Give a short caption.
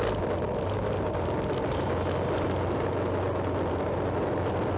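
Motorcycle engines running steadily at riding speed, loud and continuous, with wind rushing over the microphone.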